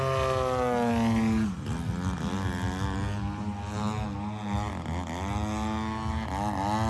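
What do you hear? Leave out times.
Radio-controlled aerobatic airplane's engine and propeller in flight.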